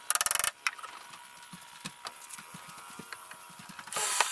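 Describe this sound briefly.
Claw hammer knocking nails into the wooden deck planks at a small boat's bow: irregular sharp knocks and short loud bursts.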